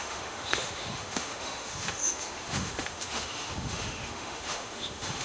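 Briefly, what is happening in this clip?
Footsteps scuffing and crunching over mulch-covered ground while walking, with birds chirping briefly now and then.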